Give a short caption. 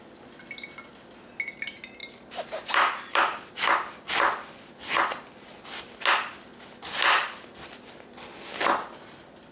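Kitchen prep sounds: a knock of a ladle against a pot.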